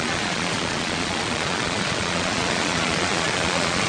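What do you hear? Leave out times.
Steady rush of a rocky mountain stream, water tumbling over and between boulders.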